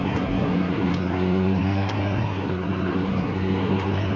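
Mercedes-Benz Unimog truck engine running steadily under load as the truck drives on, heard from its open cargo bed.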